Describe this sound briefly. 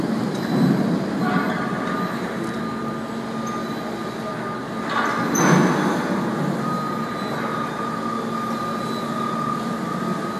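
Electric automated guided forklifts (AGVs) running.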